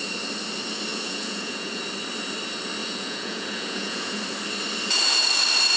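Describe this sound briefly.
Jet engine idling on a carrier flight deck: a steady high whine over a rushing hiss.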